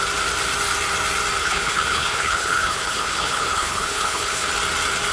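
Electric hot-air blower running steadily with an even whooshing hiss, drying wet paint on a paper index card.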